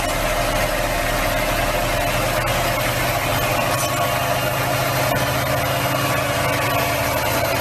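Diesel engine of heavy piling equipment running steadily at a constant speed: a loud, even drone.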